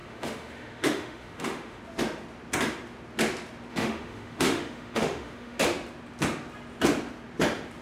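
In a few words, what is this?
knocking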